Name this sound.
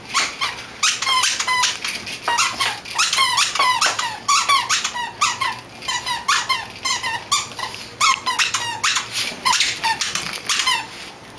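squeaky toy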